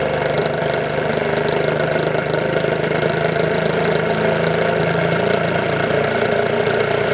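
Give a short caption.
Small homemade pulse motor running: its magnet rotor spins between two electromagnetic drive coils at about 2,900 rpm. It makes a continuous mechanical hum with several steady tones, growing slightly louder over the stretch.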